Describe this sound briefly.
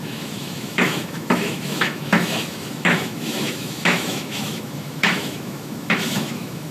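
Chalk on a blackboard.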